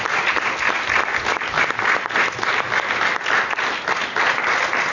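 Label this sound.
audience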